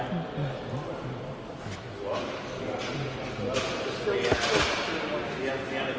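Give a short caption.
Men's voices talking indistinctly among a working crew.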